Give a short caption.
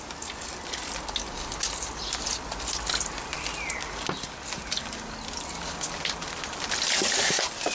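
Water sprinkling from an upturned plastic bottle fitted with a screw-on watering rose onto compost in small seed pots, with scattered light plastic clicks.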